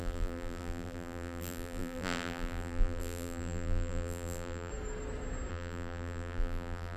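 City road traffic: vehicles passing with a steady low rumble and engine hum, and a short hiss about two seconds in.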